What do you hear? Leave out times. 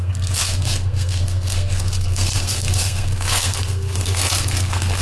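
Foil trading-card pack wrapper crinkling and tearing in the hands as it is pulled open, in irregular rustles over a steady low hum.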